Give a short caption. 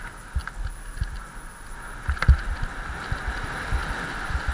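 Mountain bike riding fast down a dirt track: a steady rushing hiss of tyres and air, broken by irregular thumps and knocks as the bike hits bumps.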